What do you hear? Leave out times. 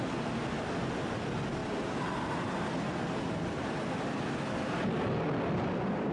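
An electric commuter train pulling out of the platform over a steady rushing noise.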